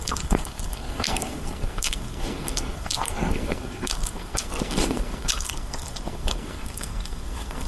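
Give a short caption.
A person chewing a mouthful of gochujang-seasoned dried shredded squid, with many irregular sharp mouth clicks and smacks.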